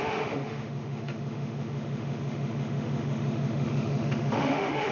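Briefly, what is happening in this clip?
Cold start attempt on a 1950s Massey Ferguson tractor's petrol engine, its choke wired open.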